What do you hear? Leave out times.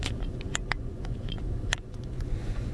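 Steady low rumble of a car's engine and tyres heard from inside the cabin while driving slowly, with a few scattered light clicks and ticks.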